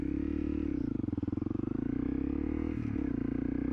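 Motorcycle engine pulling away from a stop and accelerating, its note rising, falling back and climbing again, with a brief break about three seconds in.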